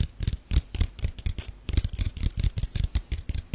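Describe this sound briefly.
Fingernails, long acrylic and natural, tapping on a passport's cover and pages.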